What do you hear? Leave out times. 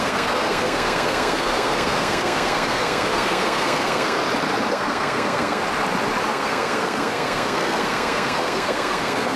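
Small rocky mountain stream running over a riffle and a short cascade: a steady rush of water.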